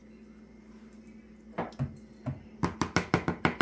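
Three separate knocks, then a quick run of about ten sharp taps in a little over a second near the end: a plastic measuring spoon rapped against the rim of a plastic mixing bowl to shake off mayonnaise.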